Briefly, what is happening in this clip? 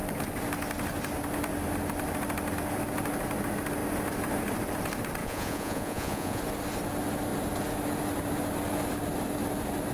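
Detroit Diesel 8V71 two-stroke V8 of a 1972 Flxible New Look transit bus running steadily while the bus drives along, heard from inside the bus. It makes a steady drone with road and body noise under it.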